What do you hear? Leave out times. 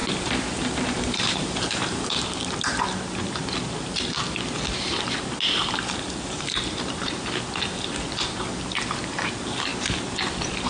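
Two people chewing chicken wings: irregular wet mouth smacks and small sharp clicks from eating.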